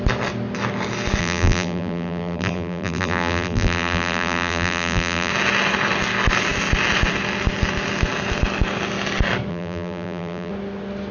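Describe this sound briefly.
Electric arc welding crackling and spitting in two bouts of tack welding on steel.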